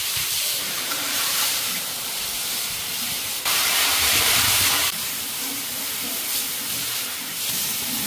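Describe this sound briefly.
An electric spin scrubber's motor hums steadily as its brush scrubs a wet tile floor.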